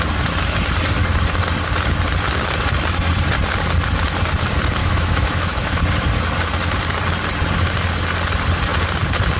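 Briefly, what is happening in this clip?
Bajaj commuter motorcycle's single-cylinder engine running steadily while riding at road speed, with a constant hiss of wind and road noise over it.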